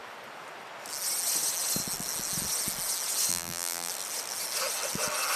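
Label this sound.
fish splashing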